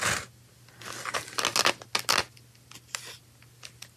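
Plastic blister packaging crinkling and clicking as it is handled, in a few short crackles with quiet gaps between, the loudest a little under halfway through.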